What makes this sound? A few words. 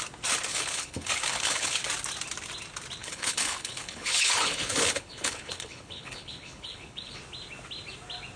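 aluminium foil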